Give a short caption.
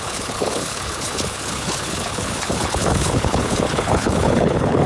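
Vintage John Deere farm tractor's engine running steadily under load while pulling a planter, heard close up from the machine, with the planter's mechanical clatter.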